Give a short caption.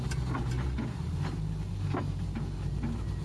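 Off-road vehicle engines.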